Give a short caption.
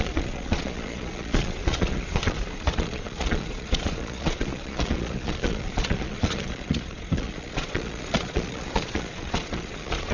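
Mountain bike rolling down a cobbled, stone-paved lane: a steady low rumble from the tyres on the stones.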